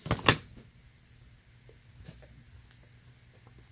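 Two sharp clicks of hard phone cases knocking together as phones are handled in a pile, then near quiet with a few faint taps.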